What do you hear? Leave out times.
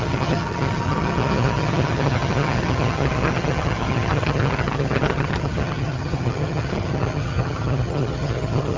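Honda side-by-side UTV driving along a dirt and gravel farm lane.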